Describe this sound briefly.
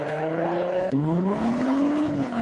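Ford Mustang engine revving hard in three long runs, its pitch climbing and falling, with tyres skidding as the car slides sideways. The engine drops back between the runs.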